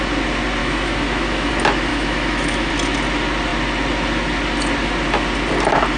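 A few light clicks and taps of small parts and hand tools being handled on a workbench over a steady hiss. One tap comes about one and a half seconds in, and a short cluster near the end is the loudest.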